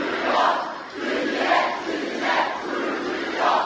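Large crowd of students chanting in unison, rising to a loud shout about once a second, four times.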